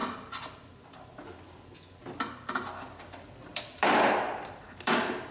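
Wiring-harness clips and connectors being worked loose from a pickup truck's fender: scattered small plastic clicks and rustling, with two louder sharp snaps about a second apart past the middle.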